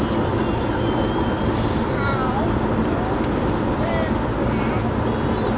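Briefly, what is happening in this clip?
Steady road and engine rumble inside a moving car's cabin, with a small child's high voice chattering intermittently over it.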